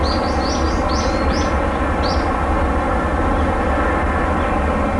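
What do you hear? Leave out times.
Steady low hum of a large cruise ship's machinery while it manoeuvres in harbour, an even drone made of many stacked tones.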